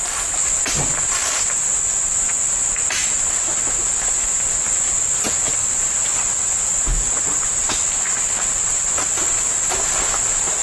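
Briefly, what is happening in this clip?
A steady high-pitched insect drone, with scattered knocks and thuds at irregular intervals.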